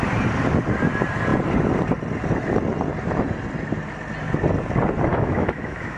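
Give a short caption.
Wind buffeting the microphone over a rumble of vehicle engine noise, with irregular knocks from the camera being handled.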